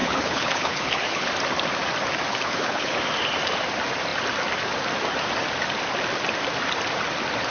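Steady rush of water pouring over the inflow weirs and flowing along concrete trout-farm raceways.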